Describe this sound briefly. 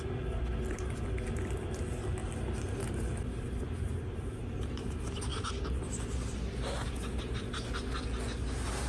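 Light scratching and rustling as small puppies move about and are handled on a fabric dog bed, over a steady low hum.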